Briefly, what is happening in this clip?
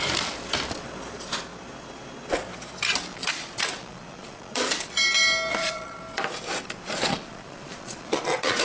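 Kitchen clatter: metal trays, pans and utensils knocking and scraping, with many sharp clicks and knocks at irregular intervals.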